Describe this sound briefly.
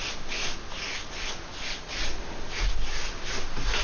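Paintbrush strokes applying primer to a wooden door frame.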